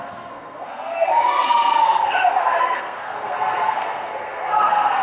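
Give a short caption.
Dodgeballs hitting and bouncing on a hardwood gym floor.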